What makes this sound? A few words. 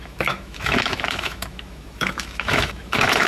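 plastic bag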